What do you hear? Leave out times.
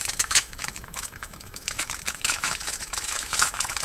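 Foil wrapper of a hockey card pack being torn open and crinkled by hand, a dense run of sharp crackles with a few louder crinkles.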